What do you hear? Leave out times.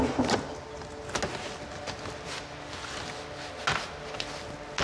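Black perforated plastic nursery trays knocking and clattering as they are handled and stacked: about seven sharp knocks.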